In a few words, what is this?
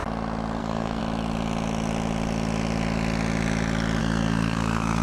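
tractor engine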